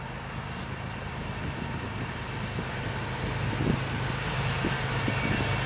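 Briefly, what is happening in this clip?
Canadian National freight train approaching and passing.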